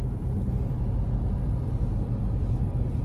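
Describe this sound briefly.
Steady low road-and-engine rumble inside a moving car's cabin.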